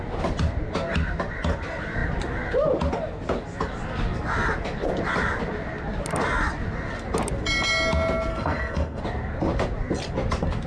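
Crows cawing repeatedly over the sharp knocks of a heavy knife chopping fish on a wooden block. About seven and a half seconds in, a steady pitched tone sounds for about a second.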